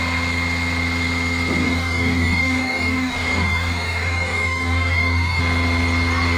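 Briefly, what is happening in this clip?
CNC 2417 router's 100-watt spindle running steadily as its engraving bit cuts shallowly into an aluminium plate at a slow feed: a steady low hum with a thin high whine on top.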